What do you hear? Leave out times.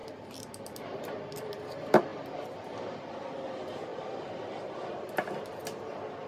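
Wooden craft sticks clicking and tapping against each other and on a wooden tabletop as they are handled.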